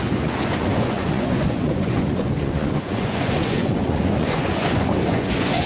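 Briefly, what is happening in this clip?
Wind buffeting the microphone over the rush of water along the hull of a 1965 Alberg 30 sloop sailing in a building breeze, with waves washing past in a few swells of hiss.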